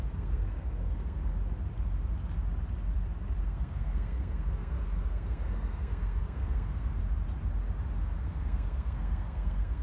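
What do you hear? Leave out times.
Steady low rumble of road traffic, trucks and cars, passing on a road bridge.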